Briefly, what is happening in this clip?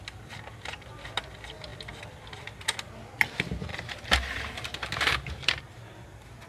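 Irregular clicks, knocks and scrapes of plastic as an HP Pavilion G4 laptop's case is handled, turned over and opened, and its palmrest panel is pried loose.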